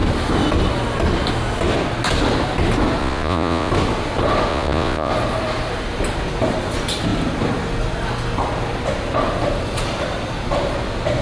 新建國市場, Taichung City - Walking in the new market
Walking through the new market